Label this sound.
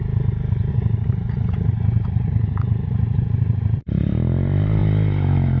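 pit bike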